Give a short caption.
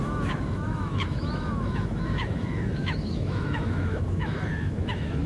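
Many birds calling at once: a quick, overlapping string of short harsh calls, some rising and falling in pitch, over a steady low background rumble.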